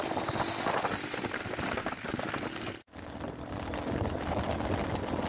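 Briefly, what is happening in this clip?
Wind rushing over the microphone and road noise from a moving motorcycle, with the engine's faint steady hum underneath.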